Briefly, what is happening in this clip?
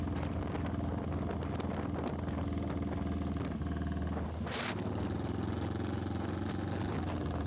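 Motorcycle engine running steadily while riding along in a group of motorcycles, heard from the rider's own bike.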